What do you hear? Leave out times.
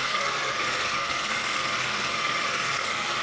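Lathe turning a wooden blank, the cutting tool shearing off shavings with a steady hissing cutting noise over the machine's running.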